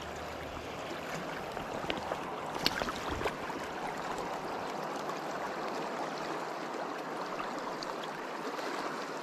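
River current flowing steadily: an even rush of moving water, with a few faint clicks about two and a half seconds in.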